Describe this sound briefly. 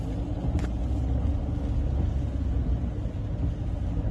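Steady low rumble inside a car driving through heavy rain on a flooded road.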